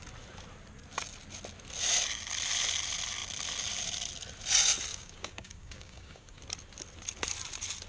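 Leaves and twigs rustling and crackling as a person moves through dense bushes, with a longer stretch of louder rustling in the middle and scattered small snaps.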